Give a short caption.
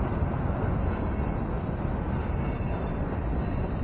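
Freight train rolling through a road crossing: the steady noise of its cars passing, with faint high squeals coming and going.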